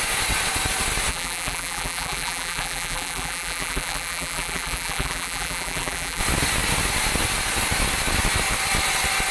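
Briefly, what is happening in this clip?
Band sawmill cutting a squared teak log lengthwise: the saw runs steadily with a high-pitched sawing noise full of rapid ticking as the blade moves through the wood.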